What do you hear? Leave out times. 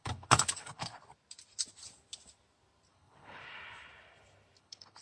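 Scattered sharp clicks and light metallic ticks around a suppressed .22 pistol.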